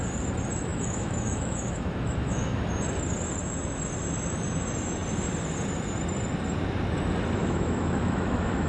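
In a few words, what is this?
train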